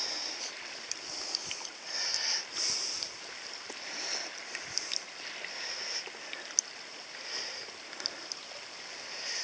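Shallow river water gurgling and lapping around a hand holding a brown trout under the surface, swelling and easing every second or so, with a few small sharp splashes.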